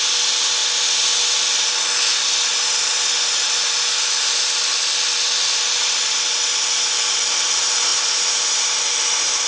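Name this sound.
milling machine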